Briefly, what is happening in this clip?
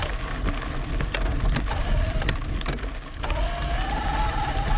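E-bike motor whining, its pitch rising and falling with speed and cutting out now and then, over a steady rumble of wind and tyres. Sharp clicks and rattles from the bike going over bumps.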